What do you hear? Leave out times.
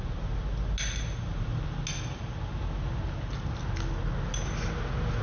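Stainless steel chopsticks clinking against a porcelain rice bowl.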